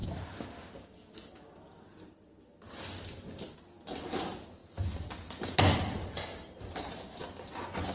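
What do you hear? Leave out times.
Cardboard box and plastic packaging being handled: irregular rustling, scraping and crinkling, with several soft thuds as the box and parts are moved on the table.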